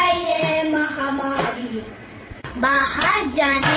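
A child's long, drawn-out call, held for about two seconds and slowly falling in pitch. Then a second child claps hands in a quick rhythm while chanting.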